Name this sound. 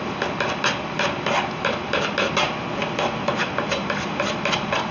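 palette knife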